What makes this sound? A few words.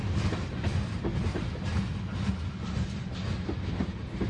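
freight train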